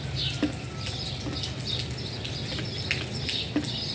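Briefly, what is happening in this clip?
Steady rain pattering on wet concrete, a dense run of fine drop ticks with an occasional louder drip.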